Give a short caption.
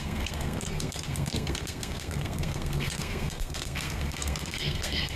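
Fire crackling in a metal burn barrel as wood and cloth burn. It gives many irregular sharp pops and snaps over a steady low rumble.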